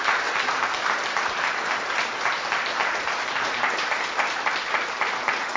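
An audience applauding, many hands clapping steadily, tapering slightly toward the end.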